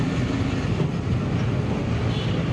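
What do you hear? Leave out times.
A moving bus heard from inside the cabin: the engine runs with road rumble, its note rising and falling with the traffic.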